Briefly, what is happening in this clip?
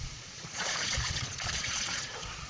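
Water splashing and sloshing at the side of a small boat, with knocks and handling noise, as a hooked pike is brought in. Wind rumbles on the microphone throughout.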